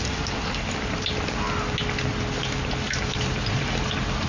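Batter-coated bread pakoras deep-frying in hot oil in an iron kadai, the oil crackling with irregular sharp pops.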